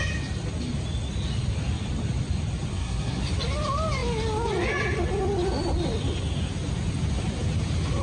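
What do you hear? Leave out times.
A kitten meowing while it eats.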